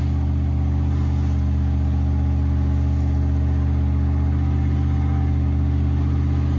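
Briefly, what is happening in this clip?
Motor vehicle engine running under way.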